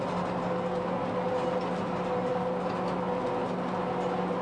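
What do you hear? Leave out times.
Škoda 15TrM trolleybus driving, heard from the cab: steady electric-drive hum and whine over tyre and road noise, with a few sharp clicks and rattles.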